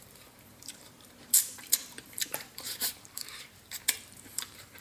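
Snow crab shell cracking as gloved hands pull it apart, with close-up chewing of the crab meat: a string of short, sharp cracks and clicks, irregularly spaced.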